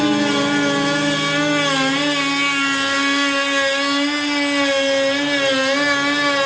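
High-speed electric power tool motor running with a steady whine, its pitch wavering slightly as it works the wood.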